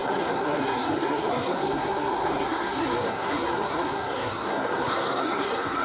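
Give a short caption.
Southern Railway Battle of Britain class steam locomotive 34053 Sir Keith Park running past with its train: a steady rushing rumble of the engine and rolling carriages.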